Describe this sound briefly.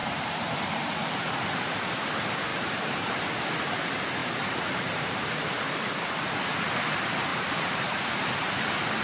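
A swollen river rushing over rocks.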